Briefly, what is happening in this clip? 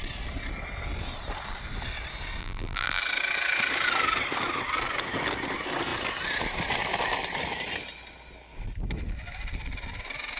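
Tekin 35-turn brushed crawler motor and drivetrain of an RC rock crawler whining as it climbs, the pitch bending up and down with throttle, over a heavy low rumble. The sound changes abruptly several times.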